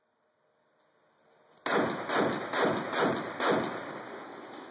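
A Barrett .50 BMG rifle fires a shot about one and a half seconds in: a sudden, very loud report. Several pulses of rolling echo follow over the next two seconds, then fade out slowly.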